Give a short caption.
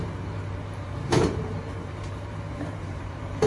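A clay pot being set into an oven onto its wire rack.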